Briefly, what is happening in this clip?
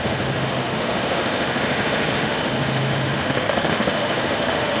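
Predator 670cc V-twin engine running steadily and smoothly with no hesitation, which the owner calls the best it has ever run.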